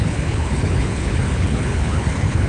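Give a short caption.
Steady low rumble of distant city traffic, with an even outdoor hiss over it.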